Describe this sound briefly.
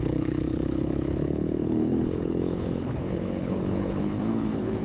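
250 cc single-cylinder dirt bike engine running hard, its pitch rising and falling again and again as the throttle opens and closes.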